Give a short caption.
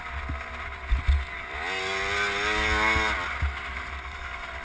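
KTM SX50 youth motocross bike's small single-cylinder two-stroke engine, heard from an onboard camera, revving up and dropping off again and again as it is ridden around a dirt track.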